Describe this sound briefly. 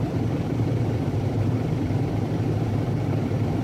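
Steady low mechanical hum.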